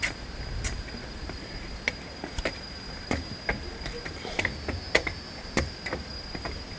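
Footsteps climbing wooden stairs: irregular knocks of shoes on the timber steps, about one or two a second. A steady high-pitched insect drone continues behind them.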